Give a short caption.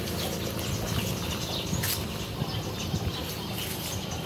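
Outdoor ambience with steady rustling noise on a phone microphone and occasional faint bird chirps.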